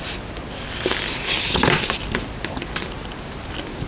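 Paper instruction-booklet pages rustling as a sheet is handled and turned, with a sharp crackle about one and a half seconds in and a few faint ticks after.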